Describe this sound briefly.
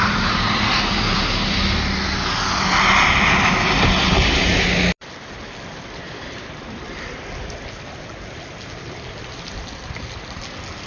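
Heavy rain and floodwater running over a flooded street make a steady rushing hiss.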